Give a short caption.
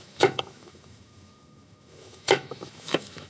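Knife chopping potatoes on a cutting board.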